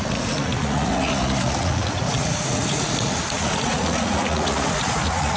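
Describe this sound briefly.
Road traffic.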